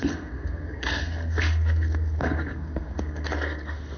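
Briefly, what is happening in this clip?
Close-up eating sounds: chewing and biting mouthfuls of mashed plantain (mangú) and fried salami, with scattered sharp clicks of a metal spoon.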